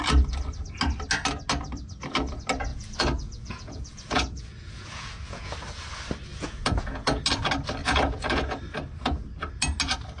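A ratchet clicking in quick runs as the air dryer's mounting bolts are tightened down, with a short pause about halfway through.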